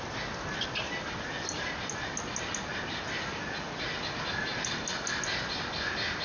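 Birds chirping over a steady outdoor background, with two quick runs of about five short, high-pitched chirps each, the first about one and a half seconds in and the second about four and a half seconds in.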